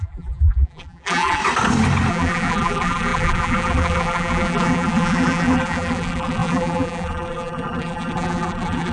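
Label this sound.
truck engine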